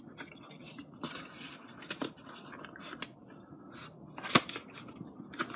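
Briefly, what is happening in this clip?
Blu-ray disc cases and their box set being handled and put back into the box: a short rustle.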